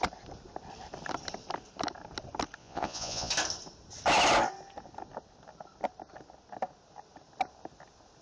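Airsoft gunfire during a skirmish game: scattered sharp pops at an irregular pace, some close and loud, others fainter. About four seconds in, a loud burst of noise lasts about half a second.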